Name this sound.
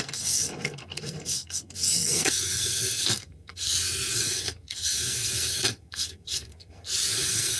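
toy car motor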